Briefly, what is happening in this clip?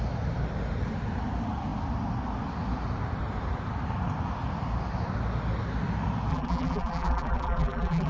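Jet airliner engines.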